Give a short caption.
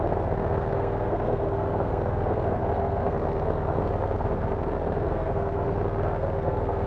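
Cessna 172's piston engine and propeller droning steadily in flight, heard inside the cabin, with one steady humming note over a low rumble.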